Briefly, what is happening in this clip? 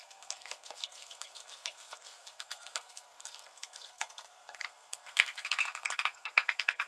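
Hands mixing salted napa cabbage with a wet gochugaru chili paste in a plastic bowl.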